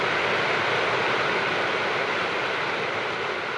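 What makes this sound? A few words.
river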